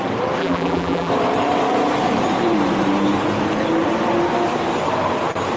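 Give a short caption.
Steady city traffic noise, an even rush of passing vehicles.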